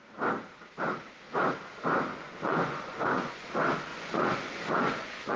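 Steam tank engine chuffing, evenly spaced exhaust puffs about two a second that grow steadily louder as the engine approaches.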